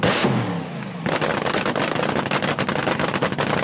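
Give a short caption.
Supercharged V8 of a front-engine dragster running loud through open individual header pipes.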